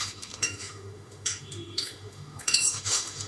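A metal spoon clinking and tapping against utensils several times at uneven intervals as whole spices are scooped out, over a faint low hum.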